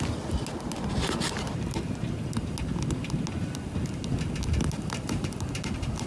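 Firewood burning in a homemade charcoal-can wood stove, crackling with scattered sharp pops and snaps at irregular intervals.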